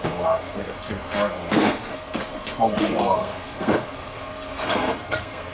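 A voice speaking quietly, broken by several sharp knocks of metal tools or tubing being handled on a steel workbench. The loudest knock comes about one and a half seconds in.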